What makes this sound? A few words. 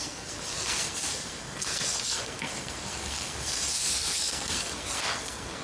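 hands rubbing meat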